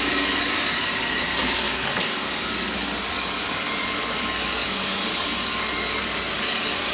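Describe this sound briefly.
iRobot Roomba robot vacuum running across a hardwood floor.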